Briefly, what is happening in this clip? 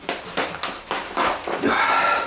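A thick paper phone book being torn in half by hand: rustling and creaking paper.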